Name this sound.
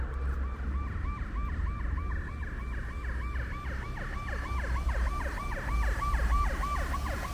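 siren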